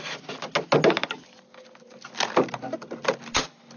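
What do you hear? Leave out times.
Pneumatic framing nailer firing nails into wooden joists: sharp shots in quick runs with short pauses between.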